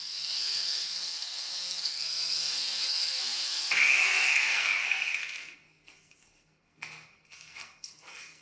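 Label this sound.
electric drill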